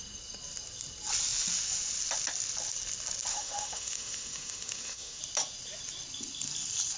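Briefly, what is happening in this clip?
Forest insects chirring in steady high-pitched tones.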